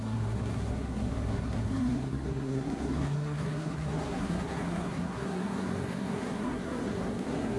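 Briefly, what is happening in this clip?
Big Bat Boat 28 powerboat engine running low and steady.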